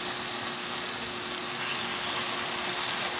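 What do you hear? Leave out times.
Marinated chicken breasts sizzling steadily as they fry in a little oil in a pan, browning on the first side.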